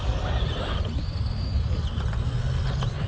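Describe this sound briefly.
Electric motors and gear drives of RC rock crawlers whining as they crawl over rocks, the pitch rising and falling with the throttle, over a steady low rumble.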